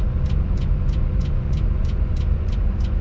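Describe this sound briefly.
Diesel engine of a Tadano ATF 180G-5 all-terrain crane running steadily, heard from inside the operator's cab.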